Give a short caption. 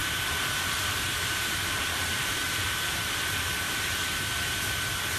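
Steady drone of a commercial kitchen's extraction hood and cooking line running, with a low rumble and a constant high whine.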